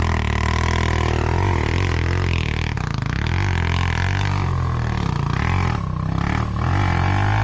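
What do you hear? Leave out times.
Dirt bike engines running.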